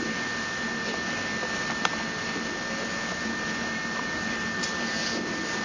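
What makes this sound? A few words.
background noise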